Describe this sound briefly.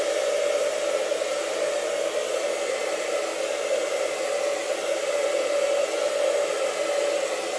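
Handheld hair dryer switched on and running steadily, a constant whirring hum with an airy hiss, blow-drying a long beard.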